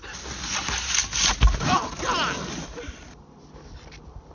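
Snowboard crashing through snow: scraping and spraying snow with a low thump about one and a half seconds in, and a voice shouting just after.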